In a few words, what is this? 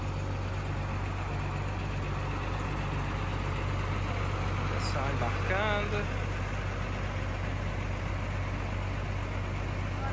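bus engine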